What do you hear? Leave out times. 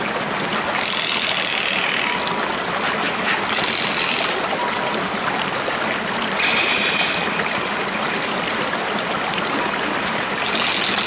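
A steady rush of flowing water, like a stream.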